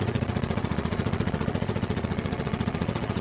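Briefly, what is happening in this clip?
Engine of a small motorized outrigger boat (bangka) running steadily under way, a loud, fast, even pounding beat.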